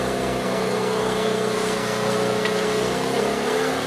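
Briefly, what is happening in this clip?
Wen 56200i inverter generator engine running under a microwave's load.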